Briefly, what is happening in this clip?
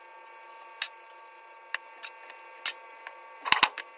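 Brad nailer firing 18-gauge brad nails into a plywood drawer box: scattered single sharp shots.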